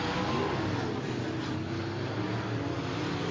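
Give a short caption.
Several dirt late model race cars' V8 engines at racing speed, the engine pitch rising and falling as the drivers lift into the turns and get back on the throttle.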